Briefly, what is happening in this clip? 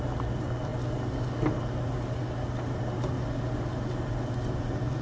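Steel pot of water at a rolling boil with taralli dough rings cooking in it, bubbling softly and steadily, with a few faint clicks.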